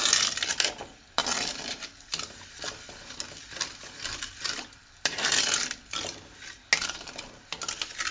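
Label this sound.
ladle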